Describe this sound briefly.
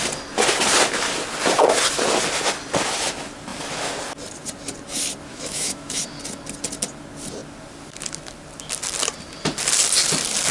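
Aluminium foil being torn and crinkled by hand, coming in two louder spells of rustling and crackling.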